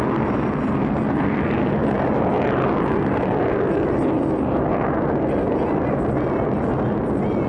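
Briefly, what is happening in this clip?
Loud, steady jet engine noise from the Blue Angels' fighter jets flying overhead.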